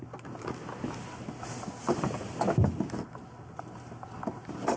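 Close rustling and scattered soft knocks, as of hands, clothing and bedding moving right by the microphone, with a louder bump a little under three seconds in.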